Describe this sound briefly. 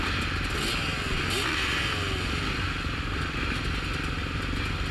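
A line of motocross dirt bikes running at the starting gate, mostly idling, with riders blipping the throttles now and then.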